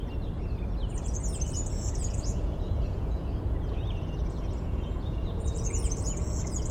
Friedhof Columbiadamm, Berlin - morning ambience, birds, traffic
morning ambience on graveyard Friedhof Columbiadamm. Rush hour traffic noise, aircrafts, construction sounds, many birds: woodpecker, hawk, tits and sparrows in a bush, crows, warbler, finches, a serin (Girlitz) quite close.
(SD702, S502 ORTF)
Berlin, Germany